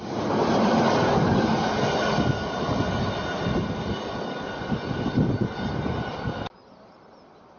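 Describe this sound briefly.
Container wagons of a freight train rolling past at close range.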